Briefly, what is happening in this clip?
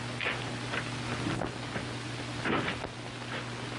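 Irregular knocks and scrapes of a stone wall being struck by hand with a hard object, about eight blows at uneven intervals, over the steady hum and hiss of an early sound-film soundtrack.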